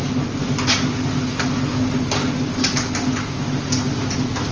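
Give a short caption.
Steady low drone of a busy restaurant kitchen.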